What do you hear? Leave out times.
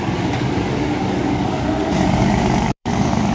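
Heavy trucks' diesel engines running and engine-braking as they come down through a bend.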